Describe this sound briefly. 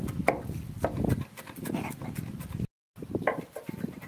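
Scattered light clicks, clinks and knocks of cooked food being handled: skewers and a spoon against an enamel plate of grilled quail, and a knife on a wooden cutting board.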